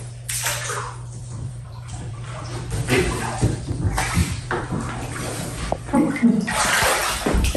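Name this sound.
water splashing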